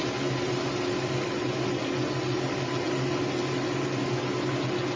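Chicken sizzling in a wok, a steady hiss over a steady mechanical hum.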